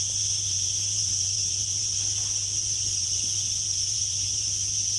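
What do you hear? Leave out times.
A steady, high-pitched insect chorus, unbroken throughout, over a low steady hum.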